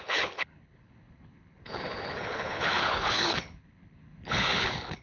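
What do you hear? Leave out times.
Power drill run in bursts, boring tuner holes through a wooden ukulele headstock: a quick stutter of short trigger pulls first.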